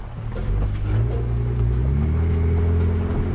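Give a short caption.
Engine of a four-wheel-drive off-road vehicle running as it drives a rough dirt trail, its pitch rising and falling several times with the throttle over a steady rumble of tyres and road noise.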